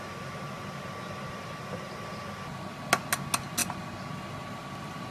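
An eggshell being tapped open, four quick sharp cracks against a steady hum with a thin whine from the kitchen.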